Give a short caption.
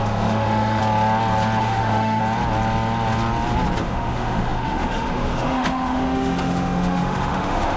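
Rally car engine running under load, heard from inside the cabin, its pitch holding fairly steady with small rises and dips. Gravel noise from the tyres and underside sits beneath it.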